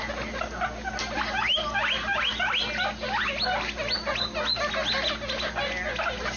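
Guinea pigs squeaking: a quick run of short, sharply rising squeaks, about three a second, between about one and a half and four and a half seconds in, with softer squeaks around them.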